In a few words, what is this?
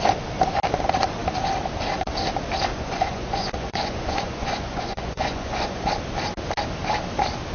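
piston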